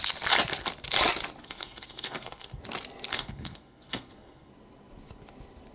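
A 2013 Panini Select football card pack's shiny foil wrapper crinkling and tearing as it is ripped open, with loud dense crackling for about two seconds. This thins to a few scattered rustles and clicks as the cards are slid out, and stops about three and a half seconds in.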